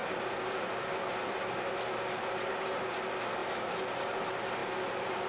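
A steady machine hum with a couple of low steady tones runs throughout. Over it come faint light metallic clicks, every half second or so, from a bolt and steel engine-mount bracket being fitted by hand.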